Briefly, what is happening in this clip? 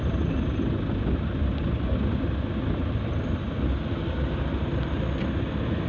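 Steady rumble of engine and road noise from a vehicle driving, heard from inside its cabin.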